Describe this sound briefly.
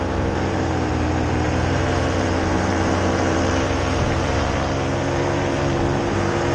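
Paramotor engine and propeller running steadily in flight.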